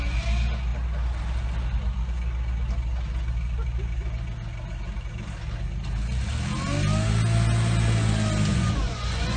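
Small site dumper's engine revving up and down: lower and quieter for the first few seconds, then revving up about seven seconds in and held high, with a brief dip near the end before picking up again.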